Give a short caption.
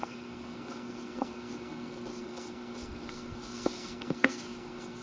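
Paper rubbing and scraping as a poster's edge is worked along a plastic poster-hanger rail, with a few small sharp clicks and taps of the plastic.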